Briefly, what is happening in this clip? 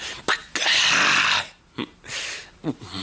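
A person's short breathy vocal noises.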